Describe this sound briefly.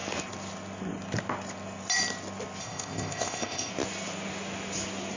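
A kitchen knife cutting into a large head of cabbage on a plastic cutting board.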